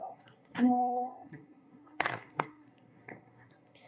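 Coloured pencils clicking and rattling against one another on a tabletop as a hand feels through a pile of them, with a few sharper clacks, the loudest a little after two seconds. A brief hum of a voice about a second in.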